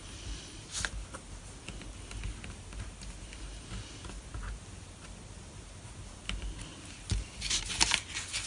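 Fingers pressing and rubbing small pieces of paper card, with faint scattered clicks and light scratching, then louder rustling of card stock near the end as a paper panel is picked up and moved.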